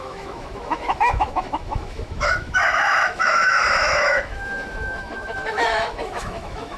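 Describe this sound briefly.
Black Australorp chickens clucking.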